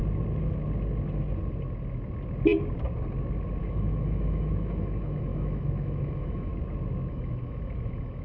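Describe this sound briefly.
A four-wheel-drive vehicle's engine running steadily at low revs while it drives slowly over a snowy track.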